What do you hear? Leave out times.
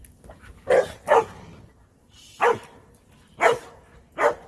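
A dog barking.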